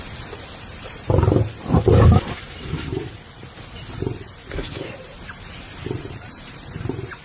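Lions snarling and growling over a kill, the dominant lion warning others off his food: two loud snarls about one and a half seconds in, then a string of softer growls.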